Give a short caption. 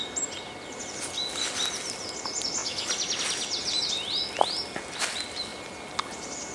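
Several songbirds singing and calling: many short high chirps, slurred notes and quick trills overlapping.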